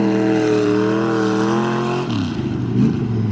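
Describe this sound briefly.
Big-block Ford V8 in a lifted OBS Ford pickup running at high revs as it bogs through mud, the engine note rising and falling again and again as the throttle is worked and the tyres spin.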